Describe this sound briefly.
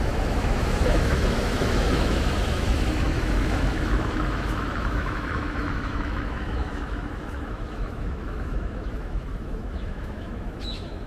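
Street traffic.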